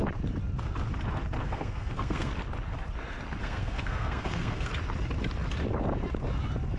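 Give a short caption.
Enduro mountain bike ridden fast down a rough forest trail. Constant wind buffets the microphone, tyres rumble over dirt, and the bike rattles with frequent sharp knocks as it hits roots and rocks.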